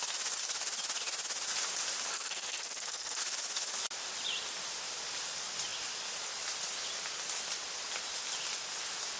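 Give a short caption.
Insects buzzing.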